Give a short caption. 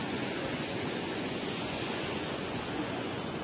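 Steady rush of river water pouring through the sluice gates of a weir.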